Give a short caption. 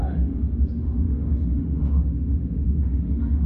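A loud, steady low machine hum, with indistinct voices talking in the background now and then.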